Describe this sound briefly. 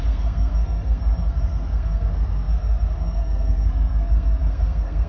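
Diesel locomotives of a freight train led by a Norfolk Southern Lehigh Valley heritage unit running at low speed, a steady low drone as the train creeps forward.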